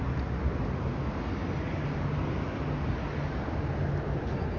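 Steady street traffic noise with a low engine hum.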